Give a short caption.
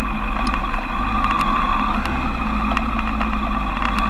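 Suzuki Bandit 1200 inline-four engine running steadily at low revs while the motorcycle crawls in slow traffic, picked up by a camera mounted on the bike.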